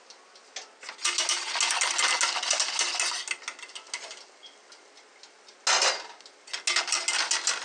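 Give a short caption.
Wire whisk beating in a small metal saucepan of milk-and-flour cream sauce: fast runs of clinking strokes in two long spells, with scattered lighter clinks between.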